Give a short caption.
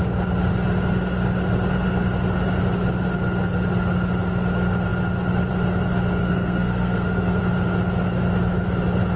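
Pneumatic rock-drilling rigs running steadily on a slope: a constant low drone with a steady higher tone above it and a wash of air and machine noise, unchanging throughout.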